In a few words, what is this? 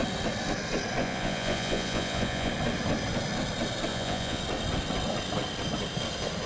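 steam locomotive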